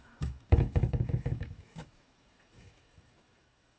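Hands working a needle and thread through cross-stitch fabric stretched in an embroidery hoop: a light tap, a second or so of close rubbing and rustling of thread on cloth, then another tap.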